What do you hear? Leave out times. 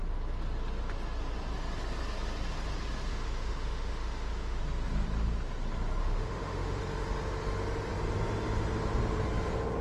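Jeep Renegade driving slowly: steady engine and tyre noise.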